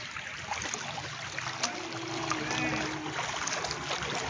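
Floodwater running and sloshing across a street in a steady, even wash of water noise.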